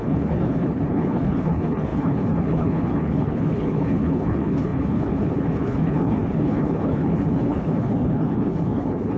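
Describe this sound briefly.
Steady cabin noise of an Airbus A321-200 airliner in flight, heard at a window seat over the wing.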